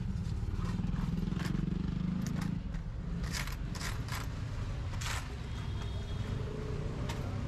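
Steel utensils clinking and scraping in a string of short, sharp knocks over a steady low rumble.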